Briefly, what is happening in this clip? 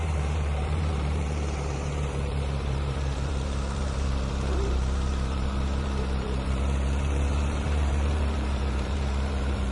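Mahindra Arjun 555 DI tractor's four-cylinder diesel engine running hard under heavy load, pulling a fully loaded sand trolley and straining enough to lift its front wheels. The engine note is steady, shifting slightly in pitch a few times.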